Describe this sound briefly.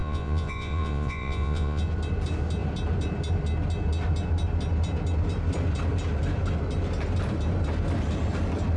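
Lead GP40's Nathan RS3L air horn, a very sick horn with dead chimes.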